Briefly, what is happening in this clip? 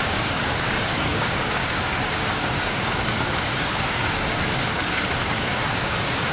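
Steady rain falling, a constant even hiss that neither builds nor eases.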